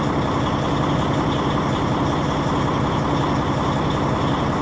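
Semi-truck diesel engine idling steadily close by.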